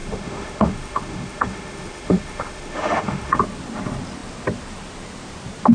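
Scattered sharp clicks and light knocks from a fishing kayak and its rod and reel, heard through a deck-mounted microphone while a fish is reeled in. There are about seven at uneven spacing, with a soft rustle in the middle.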